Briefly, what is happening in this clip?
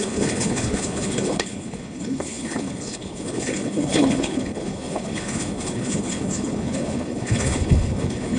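Low background chatter of a roomful of people, with many scattered sharp clicks of press camera shutters.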